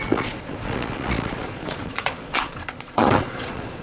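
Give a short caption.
Scattered knocks, clicks and clatter of things being handled in a workshop.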